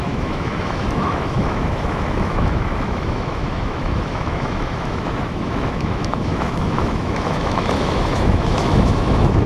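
Wind buffeting the microphone while riding a mountainboard downhill, mixed with the rumble of the board's wheels rolling over a dirt and gravel track. The noise is steady and swells slightly about eight and a half seconds in.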